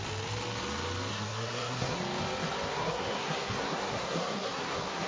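Pulling tractor's engine at full throttle as it drags the weight-transfer sled down the track. Its pitch climbs from about half a second in, then wavers up and down under load.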